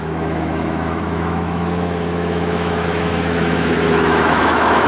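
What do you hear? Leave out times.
Audi TT RS Roadster's turbocharged five-cylinder engine with its sports exhaust, approaching at a steady, even engine speed.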